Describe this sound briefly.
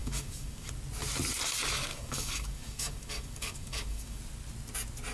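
Marker pen scratching short strokes on paper as small stars are drawn.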